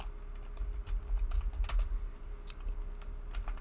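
Computer keyboard typing: irregular key clicks, some single and some in quick runs, over a steady low hum.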